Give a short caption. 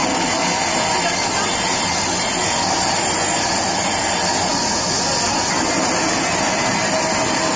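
A large sawmill band saw runs steadily while wooden planks are fed through it and ripped lengthwise, giving an even, loud hiss with a steady high whine.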